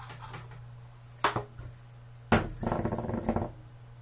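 A small circuit board being handled on a workbench while a capacitor's legs are bent: sharp knocks, twice, the second followed by about a second of rattling and scraping, over a steady low electrical hum.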